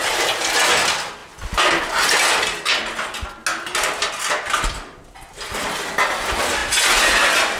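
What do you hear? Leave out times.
Scrap pieces of old car-body sheet steel and rusty channel clattering and scraping against each other as they are picked through and shifted in a pile. The metal clanks come in irregular bouts and make a lot of noise.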